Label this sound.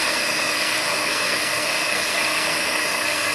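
car engine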